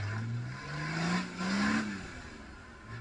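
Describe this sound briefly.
A 4x4 SUV's engine revved in repeated bursts, each a rising note.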